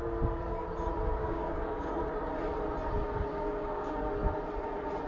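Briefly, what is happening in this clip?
Motorcycle engine running at a steady cruise, with wind buffeting the microphone.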